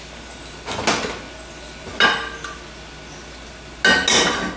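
Cookware clattering on a gas stove's metal grates: three separate knocks, each with a short ring, the last a quick double knock near the end.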